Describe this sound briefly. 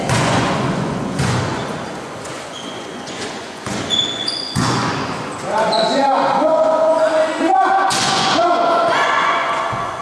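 Volleyball match in a gym hall: sharp hits of the ball off hands, arms and floor, echoing in the hall, among the shouts and cheers of players and spectators.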